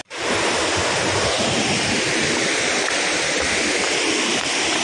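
Waterfall cascading down a rock face: a steady rush of falling water. The sound drops out for a split second just after the start.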